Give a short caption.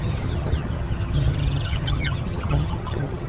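Wild birds chirping.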